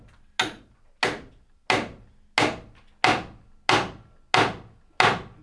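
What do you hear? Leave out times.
A hammer repeatedly striking wooden pegs, driving them into the mortise-and-tenon joints of a timber roof A-frame.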